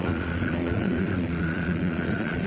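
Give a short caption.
Heavy rain pouring down steadily, with a stream of roof runoff splashing onto concrete close by and a low rumble underneath.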